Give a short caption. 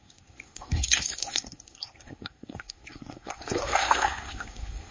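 Shallow water splashing and sloshing as a large fish is worked free of a fine fishing net by hand.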